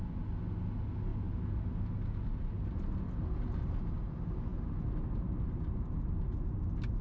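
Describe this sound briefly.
Cabin sound of a 2001 Honda Capa with its 1.5-litre automatic, on the move: a steady engine drone with low road and tyre rumble heard inside the car.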